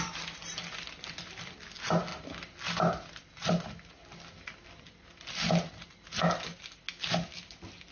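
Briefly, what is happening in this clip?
A kitchen knife chopping salad vegetables on a cutting board.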